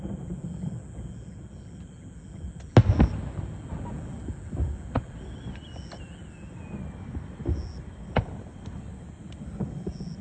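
Aerial fireworks shells bursting over a steady low rumble. One loud bang comes about three seconds in, followed by several more scattered bangs, with a faint wavering whistle in the middle.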